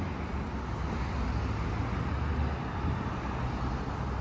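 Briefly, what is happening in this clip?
City street traffic: cars passing close by, with engine rumble and tyre noise rising and falling as each goes past.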